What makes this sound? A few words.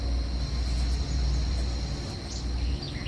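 metal tubing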